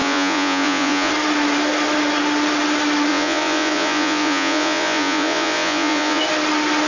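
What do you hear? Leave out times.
Countertop blender running at high speed, blending frozen fruit and water into a smoothie.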